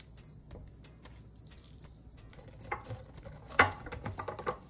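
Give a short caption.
Hands sprinkling and rubbing dry seasoning into a whole salmon in a stainless steel mixing bowl: a soft rustle, broken by several sharp knocks and clinks against the metal bowl.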